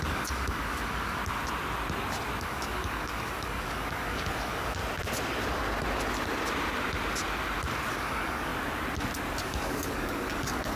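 A football being juggled and kicked on paving: irregular sharp taps of the ball off feet and the ground, the loudest about halfway through, over steady outdoor background noise.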